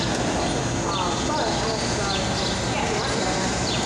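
A horse walking on the soft dirt footing of an indoor show arena, with murmuring voices in the background.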